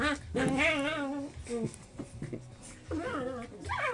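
English Springer Spaniel puppies vocalising while play-fighting: short whining growls and one long, wavering whine about a second in.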